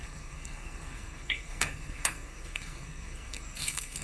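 A few faint, sharp clicks, three of them close together in the middle, then plastic wrap crinkling briefly near the end as a plastic-wrapped ball of bread and ice cream is handled.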